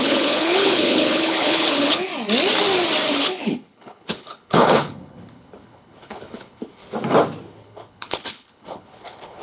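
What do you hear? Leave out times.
Handheld grinder/sander with a 36-grit fiber resin disc grinding paint and rust off a steel wheel arch, its motor pitch wavering as the disc is pressed and eased off.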